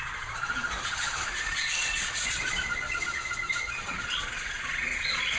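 American Singer canaries singing, several birds overlapping in rapid rolling trills of quickly repeated notes mixed with short whistled phrases.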